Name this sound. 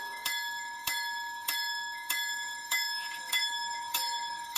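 level crossing bell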